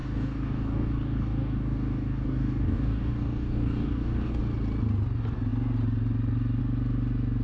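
Single-cylinder ATV engine running steadily under load on a rocky trail, its note dipping briefly about five and a half seconds in.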